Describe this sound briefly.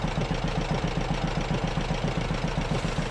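John Deere two-cylinder tractor engine running with a steady pulsing exhaust beat.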